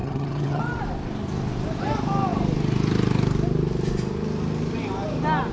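A motor vehicle's engine passing close by, growing louder to a peak about halfway through and then fading, with snatches of voices over it.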